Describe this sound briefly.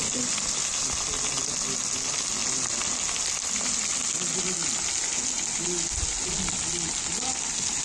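Whole small spice-coated fish shallow-frying in oil in a wide metal pan: a steady high sizzle with scattered crackling pops.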